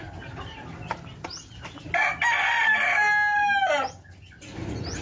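A rooster crows once, a single call of about two seconds that starts about one and a half seconds in and drops in pitch as it ends.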